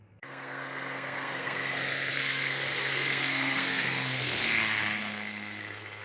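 Embraer Ipanema crop-dusting plane's piston engine and propeller passing low overhead. The engine note sets in suddenly about half a second in, grows louder, and drops in pitch as the plane goes over about four and a half seconds in.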